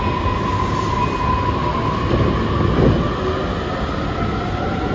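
JR Nambu Line electric train pulling away from the platform: its motor whine slowly rises in pitch as it accelerates, over a low rumble of wheels that swells about three seconds in.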